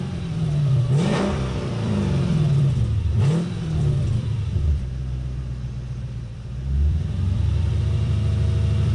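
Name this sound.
car exhaust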